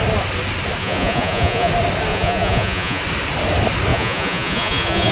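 Heavy rain pouring steadily onto a waterlogged road, with a low rumble underneath.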